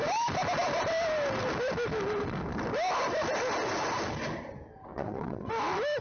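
Roller coaster riders screaming in repeated wavering cries over loud wind buffeting and ride rumble on the microphone, with a brief lull about five seconds in.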